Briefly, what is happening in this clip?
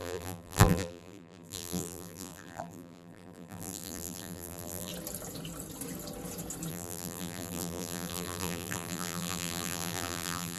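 Rinse water in a stainless steel pot in a kitchen sink: a few knocks of the pot and broccoli.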